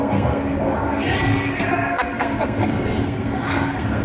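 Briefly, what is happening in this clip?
A soccer ball being kicked and bouncing on a hard indoor floor, many scattered knocks in a large hall, over a murmur of players' voices. Short high squeaks come now and then, and a steady low hum runs underneath.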